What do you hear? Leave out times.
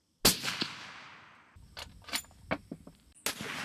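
Suppressed .300 Winchester Magnum bolt-action rifle firing about four loud shots, each trailing off in a ringing echo. Short metallic clicks of the bolt being worked come between the shots.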